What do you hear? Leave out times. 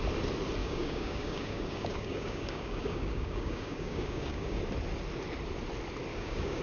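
Surf breaking and washing over jetty rocks, with wind on the microphone giving a steady low rumble.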